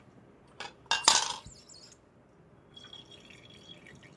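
Liquid slime activator poured from a plastic cup into a glass bowl of glue while a stirring stick scrapes and knocks against the glass. There are two sharp clinks about half a second in, the second the loudest, then a faint steady trickle with light ticks.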